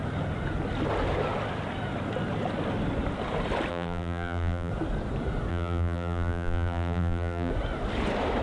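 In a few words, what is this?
ocean waves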